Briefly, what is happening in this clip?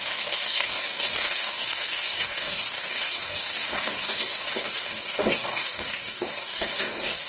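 Whole chicken sizzling and crackling in hot oil in a steel pot as it is lightly browned, a steady frying hiss.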